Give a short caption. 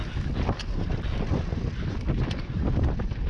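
Mountain bike riding fast down a dirt trail: wind rushing over the on-bike camera's microphone and a steady low rumble of tyres on dirt, with frequent sharp clicks and rattles from the bike over bumps.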